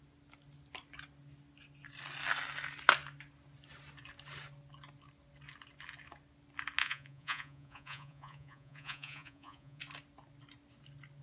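A dog crunching dry kibble, with many quick, irregular crunches as it eats from a plastic bowl. About three seconds in, a louder rustling rattle ends in one sharp clack as the bowl of kibble is set down on the tile floor.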